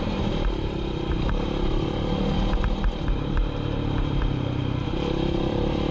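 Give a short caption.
ATV engine running under throttle, heard from on board while riding a dirt trail.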